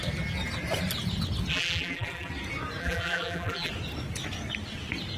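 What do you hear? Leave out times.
Birds calling a few times in short pitched phrases, with occasional sharp clinks and taps of steel plates and bowls.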